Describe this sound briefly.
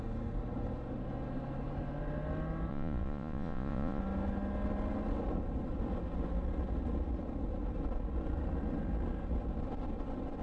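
A Triumph Speed Triple 1050's three-cylinder engine, fitted with an Arrow exhaust, accelerating hard up through the gears. The pitch rises and drops back at about four gear changes.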